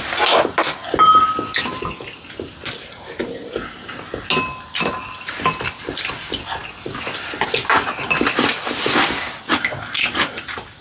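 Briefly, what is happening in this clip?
Chopsticks and spoons clicking and clinking against ceramic rice and soup bowls and plates, some clinks briefly ringing, mixed with close-up chewing and slurping of food.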